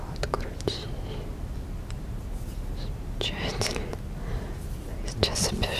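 A woman whispering close to the microphone, in two short stretches about three and a half and five and a half seconds in, with a few soft clicks near the start.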